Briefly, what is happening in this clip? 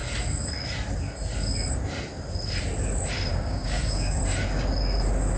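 An insect chirping.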